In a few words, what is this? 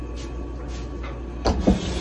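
water tap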